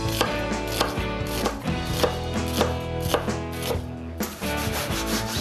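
Chef's knife slicing through a raw onion on a wooden cutting board: a series of cutting strokes, the blade scraping through the layers and tapping the board.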